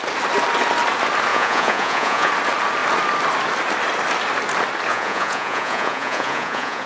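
Audience applauding, a dense steady clapping that tapers off toward the end.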